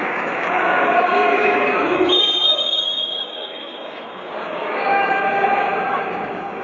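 Handball referee's whistle: one shrill, steady blast lasting just under a second, about two and a half seconds in. Voices and chatter echo around the sports hall.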